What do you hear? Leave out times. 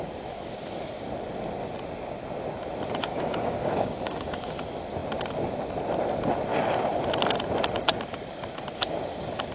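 Wind and road noise on a cyclist's action-camera microphone while riding beside motor traffic, swelling and easing.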